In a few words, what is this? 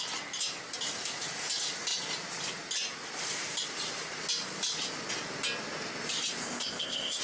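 wok stir-frying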